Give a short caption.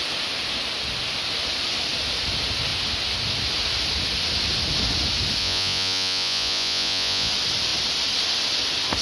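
Steady rushing hiss of falling water from Nan'an Waterfall, a 50 m cascade, with a few low rumbles underneath.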